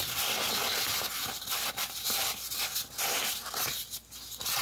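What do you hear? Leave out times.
A stack of thin printed background papers rustling and crinkling as they are shuffled and fanned through by hand.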